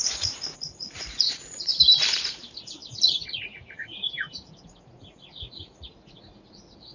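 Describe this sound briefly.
Small songbirds chirping and singing in many short, high repeated phrases.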